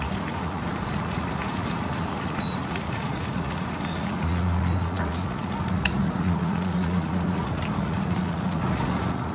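Pan of tteokbokki simmering on an induction hob: a faint bubbling hiss with scattered small pops over a steady low hum.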